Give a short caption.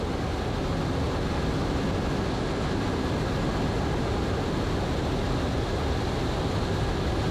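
John Deere X9 1100 combine harvester running under load while harvesting: its 13.6-litre diesel engine and threshing machinery make a dense, steady drone with a few steady whining tones.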